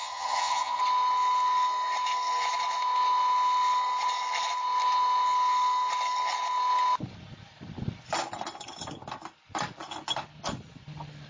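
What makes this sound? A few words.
drill press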